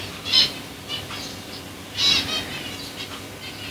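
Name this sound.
swift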